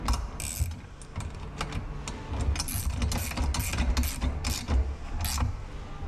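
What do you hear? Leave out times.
Socket ratchet clicking in repeated runs of strokes as nylock nuts are tightened onto the bolts of a boat's jack plate mount bracket.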